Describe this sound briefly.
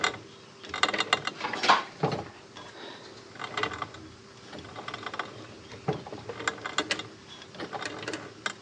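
Unpowered drill press turned slowly by hand, its bit cutting into a cast-iron engine block.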